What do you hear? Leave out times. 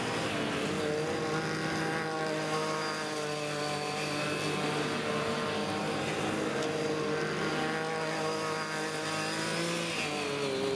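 A Formula Student race car's engine driven around a skidpad course.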